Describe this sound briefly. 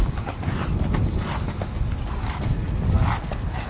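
Hoofbeats of a horse cantering and trotting on the lunge in a sand arena, a steady run of soft footfalls.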